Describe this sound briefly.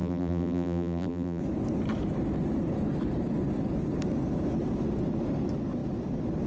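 Steady cabin noise of an Airbus A320-family airliner climbing after takeoff: a low roar of the jet engines and rushing air, with a few faint ticks.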